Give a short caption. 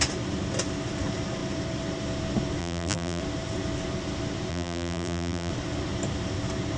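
Scattered clicks and knocks of switches and handling in a light aircraft's cockpit, heard through the intercom.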